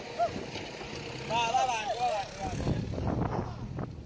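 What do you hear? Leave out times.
Off-road 4x4's engine working hard under load in a mud hole.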